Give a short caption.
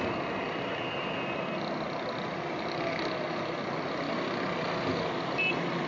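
Distant city street traffic: a steady wash of vehicle engines and road noise.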